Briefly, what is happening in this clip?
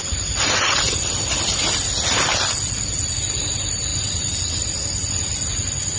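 Steady high-pitched drone of insects chirring outdoors, unbroken throughout.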